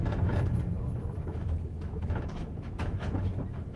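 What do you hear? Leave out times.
Passenger train running, heard from inside the carriage.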